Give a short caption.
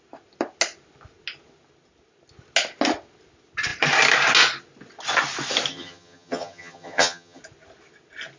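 Headphone packaging being handled and worked apart by hand: scattered clicks and knocks.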